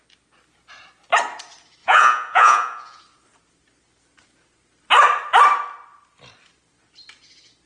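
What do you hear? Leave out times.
Samoyed barking: about seven sharp barks, singly and in quick pairs.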